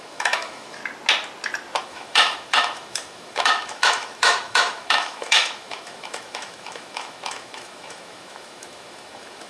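A run of sharp, uneven clicks, about two or three a second, then a few fainter ones near the end, as a new spark plug is fitted into the motorcycle's cylinder head by hand.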